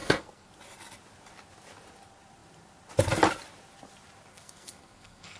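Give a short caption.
A cat scratching and scrabbling at a cardboard box from inside, in three bursts of rough scraping and rustling.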